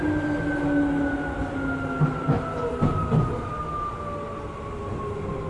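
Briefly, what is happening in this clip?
Tokyu 8500 series electric train with Hitachi traction motors, heard from on board as it brakes: its motor whine falls steadily in pitch as it slows.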